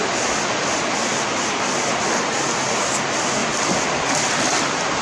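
Steady rush of flowing water running over rocks, an even, loud noise with no letup.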